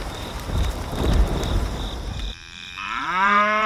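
A rumbling, rushing noise that stops suddenly about two and a half seconds in. Then a cow moos once near the end: the call rises in pitch and is held for over a second.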